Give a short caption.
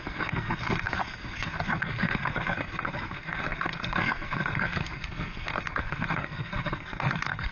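Mountain bike riding fast down a dirt trail: wind buffets the microphone, the tyres rumble over dirt and roots, and the bike rattles with frequent knocks.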